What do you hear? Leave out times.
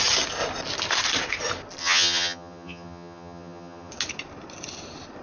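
Kitchen prep on a wooden cutting board: a kitchen knife cutting through a block of ham with a few sharp knocks on the board.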